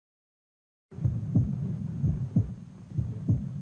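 Heartbeat heard through a stethoscope: quick, low, booming thumps, roughly three a second, over a low hum. They start about a second in.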